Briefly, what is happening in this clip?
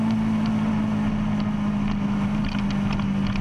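2005 Kawasaki Ninja ZX-10R's inline-four engine through a DanMoto racing exhaust, running hard on track, its note rising and falling slowly with the throttle.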